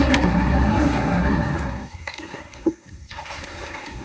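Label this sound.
outboard motor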